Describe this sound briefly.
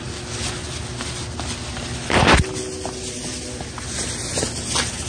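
Fireworks going off.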